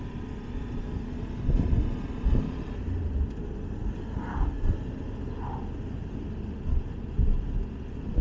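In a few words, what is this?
motorcycle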